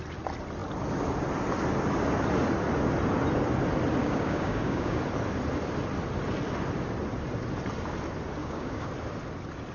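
Sea waves washing on a shore: a wave swells about half a second in and slowly ebbs away.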